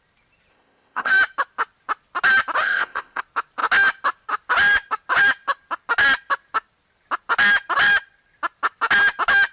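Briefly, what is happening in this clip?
Chicken hen calling loudly in quick runs of clucks, one run after another.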